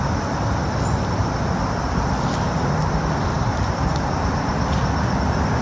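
A steady high-pitched insect chorus, crickets or their kin, over a low background rumble.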